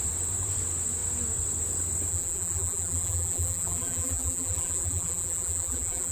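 Honeybees humming in a steady low drone around an opened brood box, with a constant high-pitched chirring of insects above it.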